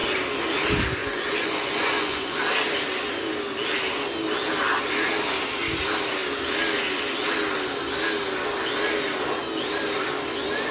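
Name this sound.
electric motor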